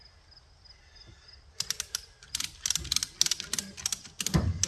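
Hand ratchet being worked, clicking in quick runs of strokes that start about two seconds in, with a dull thump near the end.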